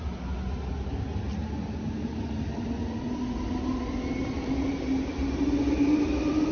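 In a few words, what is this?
vehicle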